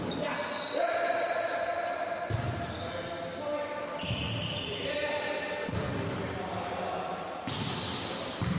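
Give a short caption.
Volleyball rally in a sports hall: the ball being struck and hitting the court, with players shouting calls to one another, all echoing in the hall.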